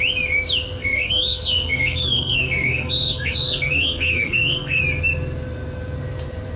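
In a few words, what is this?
songbird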